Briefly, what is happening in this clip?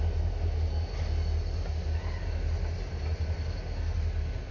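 Diesel freight locomotive's air horn sounding a chord.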